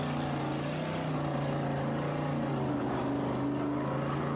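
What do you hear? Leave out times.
Lifted Chevy pickup truck's engine running under load as it wades through deep flood water, the revs rising and falling, with water churning and splashing around the tires.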